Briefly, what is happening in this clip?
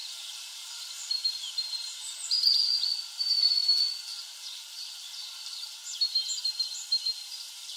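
Small songbirds calling and singing: high, thin chirps and short trills scattered throughout.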